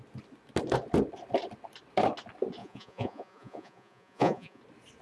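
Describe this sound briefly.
Hands opening and handling sealed trading-card boxes: plastic wrap crinkling and tearing in a few longer stretches, among many sharp taps and knocks of cardboard boxes and packs set down on a table.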